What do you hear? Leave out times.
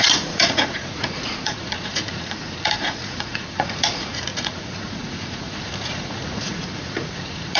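Small screwdriver working the tiny screws of a laptop's aluminium bottom panel: scattered faint metal clicks and ticks, bunched in small groups with quiet gaps between.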